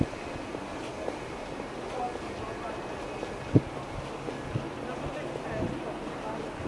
Soundscapes > Indoors
Rail Station Ambiance
Old recording, made probably with phone, during one of my 2015's walks around Gdynia. #0:37 Train horn #1:30 Station hall
rail, station, ambiance